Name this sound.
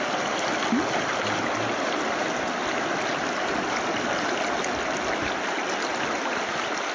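river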